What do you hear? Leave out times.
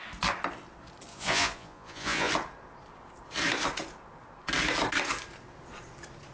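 Kitchen knife chopping spring onion and leek on a wooden cutting board.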